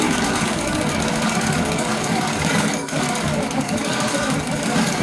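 Baby Lock Coronet quilting machine stitching at speed, a fast steady needle chatter as the quilt is guided under the foot.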